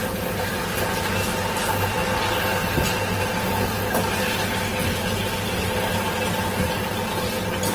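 Potato slices frying in hot oil in a pan, a steady sizzle with faint crackles, over a steady low hum.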